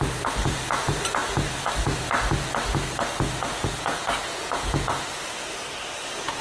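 Chef's knife finely chopping dill on a wooden cutting board: a quick, even run of knocks, about four a second, that stops about four and a half seconds in.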